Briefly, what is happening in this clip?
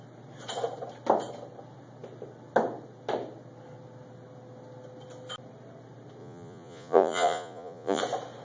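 Loaded barbell with bumper plates clanking and rattling as it is moved through clean-and-press reps: irregular sharp knocks in bunches.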